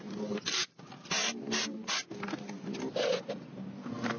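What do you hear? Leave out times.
A run of short scraping and hissing bursts from hands and tools working on a dismantled motorcycle engine.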